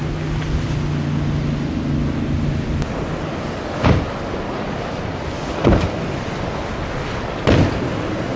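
Boat engine drone with wind and surf noise. After about three seconds this gives way to a Contender center-console boat pounding through inlet waves, its hull slamming three times about two seconds apart.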